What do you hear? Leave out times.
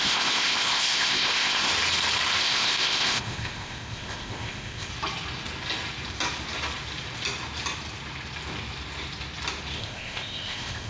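Marinated chicken wing pieces sizzling in hot oil in a nonstick frying pan.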